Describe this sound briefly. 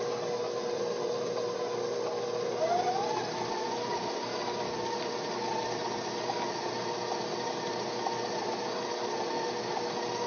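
Electric stand mixer running steadily, its flat beater creaming softened butter and sugar in a metal bowl.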